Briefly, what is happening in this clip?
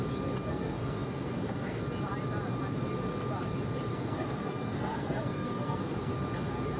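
Steady cabin noise of an Embraer 190 airliner on final approach, heard from a window seat by the wing: a constant low rush of airflow and engine sound from its General Electric CF34 turbofans, with a thin steady whine above it.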